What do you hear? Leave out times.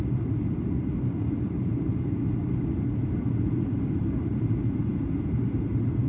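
Steady low rumble inside the cabin of a Boeing 737-800 in flight, from its engines and the airflow.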